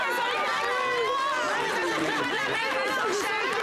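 Several people talking over one another at once, a continuous overlapping chatter of voices.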